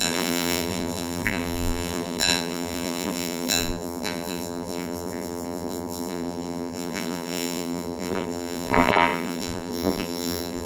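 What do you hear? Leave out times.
Occasional clicks and clinks of dishes and utensils being handled on a countertop over a steady low hum.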